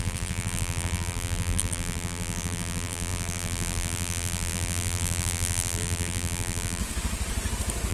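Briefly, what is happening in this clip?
Small motor scooter engine running steadily while riding, with an even low pulsing rumble.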